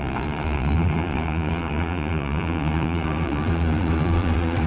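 Low, steady rumble of diesel dump-truck engines, with no sudden changes.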